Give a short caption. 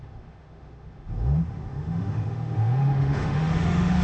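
Off-road truck's engine revving hard under load.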